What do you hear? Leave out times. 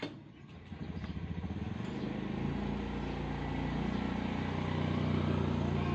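Two cats in a standoff yowling.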